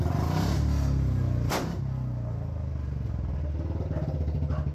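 Royal Enfield Bullet 350 single-cylinder engine running loud for the first couple of seconds, then one sharp crack of an exhaust pop (backfire) nearly two seconds in, after which it drops back to a quieter steady thump.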